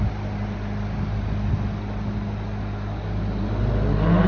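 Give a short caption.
A steady low engine drone.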